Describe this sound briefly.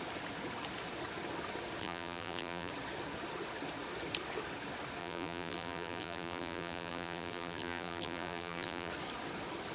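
Stream water running steadily.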